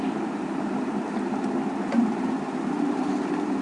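A steady low mechanical hum of background noise, with no speech.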